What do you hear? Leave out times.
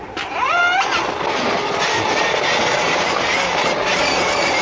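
Child's electric toy motorbike running along a brick-paved path, a steady rolling noise of its small motor and tyres on the pavers.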